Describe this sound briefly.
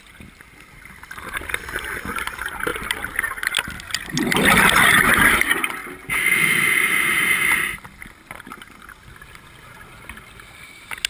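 Scuba regulator breathing heard through an underwater camera housing.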